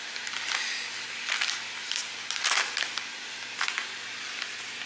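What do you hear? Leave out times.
Plastic mailer bag and a bundle of cotton socks rustling and crinkling as they are handled, with scattered light clicks and crinkles.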